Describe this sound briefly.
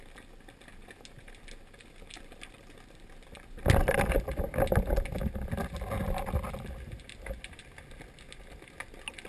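Underwater sound picked up through a camera housing on a speargun.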